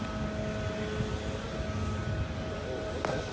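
A pitched baseball popping into the catcher's mitt, one sharp crack about three seconds in. Under it runs a steady low drone.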